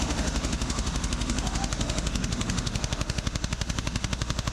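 Diesel tractor engine running hard under tug-of-war load, its exhaust beating in a rapid, even rhythm that grows more pronounced toward the end. Faint shouts sound over it.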